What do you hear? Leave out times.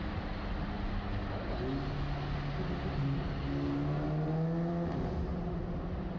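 Mk5 Volkswagen Golf GTI's turbocharged 2.0-litre four-cylinder, fitted with an aftermarket downpipe, pulling through a road tunnel with road noise throughout.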